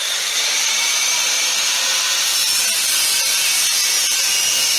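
DeWalt sliding compound miter saw running at full speed and cutting through wood: a loud, steady motor whine mixed with the noise of the blade in the wood.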